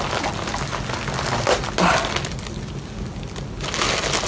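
Plastic parcel packaging being handled and worked open by hand, soft rustling with two sharp clicks close together about two seconds in.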